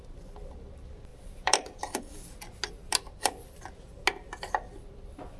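Small metal wrenches clicking against the threaded adjuster nuts of a tractor's throttle cable: a scatter of irregular sharp metallic clicks, most of them in the middle seconds.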